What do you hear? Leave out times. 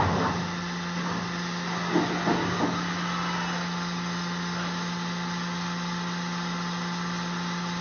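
OKK VB-53 vertical machining center powered up with a steady hum, its table traversing in three louder bursts of motion noise with sliding way covers.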